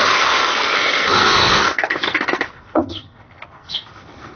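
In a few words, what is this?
rotary polisher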